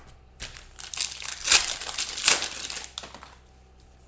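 Foil wrapper of a 2017 Panini Prestige football card pack being torn open and crumpled by hand: a busy crinkling rustle, loudest a little under two seconds in and again about two and a half seconds in, dying away after about three and a half seconds.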